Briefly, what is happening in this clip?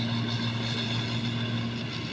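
New Holland 1545 combine harvester running steadily while it cuts rice.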